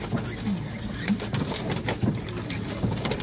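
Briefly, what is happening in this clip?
Vehicle cab while driving through deep snow: a steady low engine and road rumble, with snow-laden tree branches and snow brushing and scraping against the windshield, and scattered knocks and crunches.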